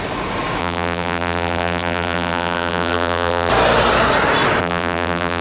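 Turbofan engines of a Batik Air Boeing 737 taxiing past: a steady jet whine and rush with a low hum, swelling to its loudest about three and a half seconds in as the aircraft comes abeam, then easing off.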